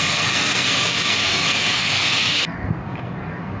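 Onion-and-tomato masala sizzling in oil in an aluminium pot, a steady hiss that cuts off suddenly about two-thirds of the way through, leaving a much quieter background with a faint click.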